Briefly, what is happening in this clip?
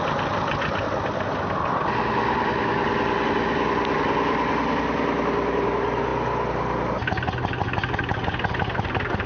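Vintage tractor engines running as tractors drive past one after another. First comes a Lanz Bulldog's single-cylinder engine.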